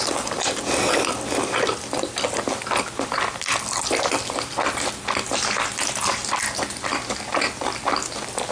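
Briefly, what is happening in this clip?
Close-miked eating sounds: crunchy bites and chewing of sauced Korean fried chicken, a dense, irregular crackle of crunches.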